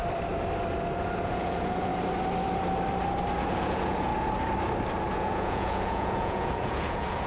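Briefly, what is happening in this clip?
Go-kart engine running at racing speed, its whine rising and falling slowly several times as the kart accelerates and slows for the corners, over a constant low rumble.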